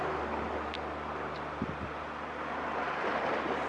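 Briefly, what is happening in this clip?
A steady low motor hum with a few held tones that shift in pitch now and then, over wind noise.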